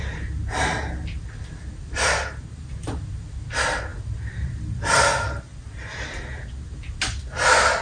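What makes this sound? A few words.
breathing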